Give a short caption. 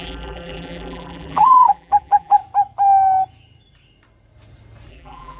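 Bangkok-strain zebra dove (perkutut) cooing.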